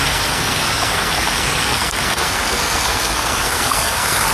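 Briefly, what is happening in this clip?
A small stream running over rocks into a pond, making a steady rushing, trickling water noise.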